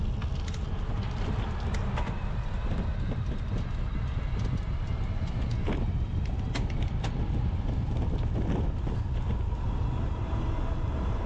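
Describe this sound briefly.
Wind rumbling on the microphone of a moving bicycle over city traffic noise, with a thin steady whine through most of it and a few short clicks.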